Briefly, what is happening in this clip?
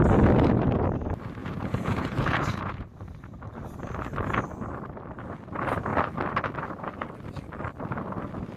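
Wind buffeting a phone microphone in gusts.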